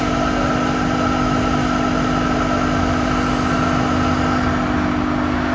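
ORION kerosene jet heater running with its lamp showing normal operation: a steady hum of fan and burner, with a constant low tone under a fainter higher tone.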